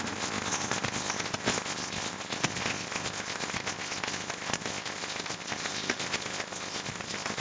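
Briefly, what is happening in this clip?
Steady hiss with many faint crackles and ticks running through it, like rain on a surface, carried over a video call's audio.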